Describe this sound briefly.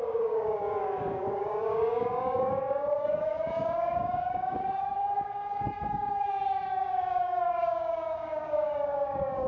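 Civil defense air raid siren on a police-station tower, wailing.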